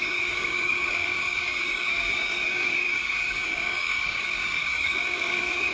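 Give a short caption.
Window-cleaning robot's vacuum suction motor running with a steady high whine, holding the robot against the glass as it moves across the pane.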